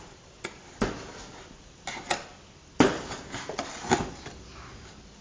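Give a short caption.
Knife cutting a piece of cake in a disposable aluminium foil tray, with the blade and fingers knocking and scraping against the thin foil: a run of irregular sharp clicks and crinkles.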